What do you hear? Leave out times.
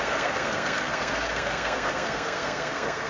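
A sawmill line's log conveyor and saw motors running with a steady mechanical rumble and hum.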